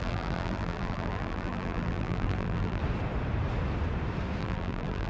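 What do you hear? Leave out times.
Steady rush of small surf and churning water where waves run into the river-mouth channel, with wind noise on the microphone.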